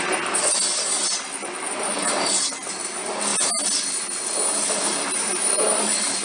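A train running past on the main line, its wheels on the rails making a steady, loud rush that swells and eases, with a faint high whine above it.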